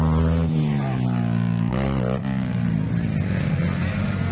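Off-road motorcycle engines revving hard as enduro dirt bikes race past on the track, the pitch rising and falling several times with the throttle.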